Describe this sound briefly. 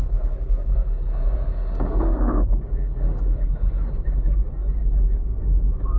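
Car interior noise of a slow drive over a rough, potholed dirt road: a steady low rumble from engine and tyres.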